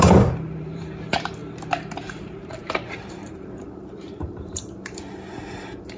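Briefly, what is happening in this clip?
Ricotta being knocked out of a plastic tub into a stainless steel mixing bowl.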